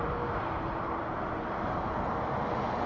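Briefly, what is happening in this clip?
Road traffic: lorries and cars driving past on a main road.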